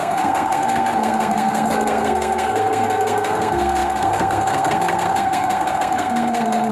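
Domestic electric sewing machine stitching fabric at a steady speed: an even motor whine with rapid needle clatter. It stops abruptly near the end.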